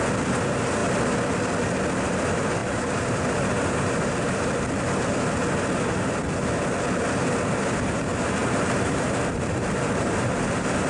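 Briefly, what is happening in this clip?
Volcanic fumaroles of La Soufrière's South Crater blasting out pressurised gas with a continuous, deafening noise like a jet engine's turbines.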